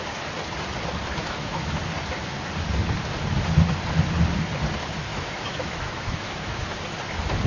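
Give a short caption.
Steady heavy rain in a thunderstorm, with low rumbles of thunder rolling in and out several times.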